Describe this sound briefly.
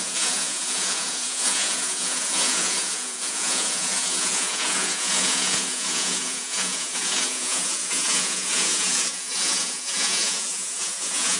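Karcher DE 4002 steam cleaner jetting steam through its hand nozzle and small brush onto bathroom floor tiles, a loud steady hiss, with the steam output turned up.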